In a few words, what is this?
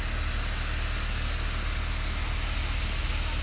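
machinery engine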